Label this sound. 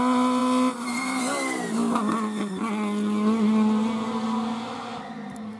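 rally car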